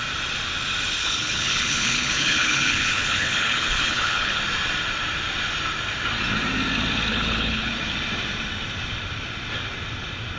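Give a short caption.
Street sound heard from a moving bicycle: steady wind and road noise.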